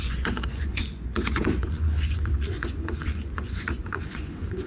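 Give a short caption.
Irregular small clicks and ticks of a screwdriver and a hex key turning screws in the coupler housing of a hedge trimmer attachment, tightening them down.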